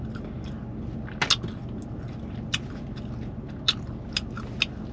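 A person chewing a mouthful of burrito, with six short sharp mouth smacks, two close together about one and a half seconds in.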